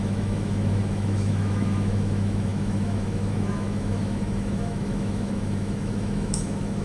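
A steady low hum.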